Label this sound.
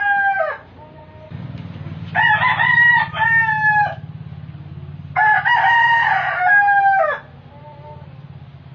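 rooster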